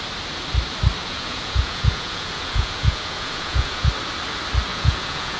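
A heartbeat: paired low thumps, lub-dub, about one beat a second and very regular, over a steady hiss.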